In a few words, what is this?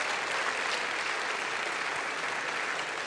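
audience applause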